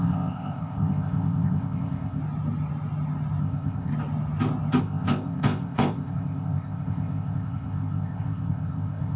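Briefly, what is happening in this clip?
Steady low machine hum inside a tower crane operator's cab.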